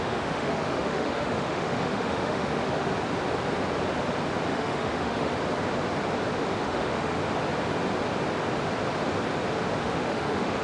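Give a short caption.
Steady, even roar of an underground railway platform's ambience.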